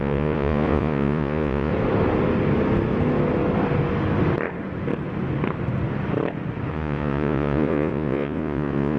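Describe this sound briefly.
Yamaha XJ6 motorcycle's inline-four engine running at low city speed, heard from the saddle over wind rush, its note rising and easing with the throttle.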